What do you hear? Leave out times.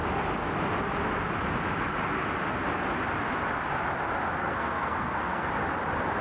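Steady rushing noise of road traffic, even and unbroken.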